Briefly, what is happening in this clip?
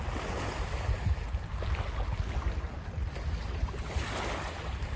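Small waves washing in on a pebble beach, swelling and falling back a few times, with wind buffeting the microphone as a steady low rumble.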